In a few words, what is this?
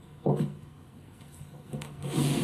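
fusion machine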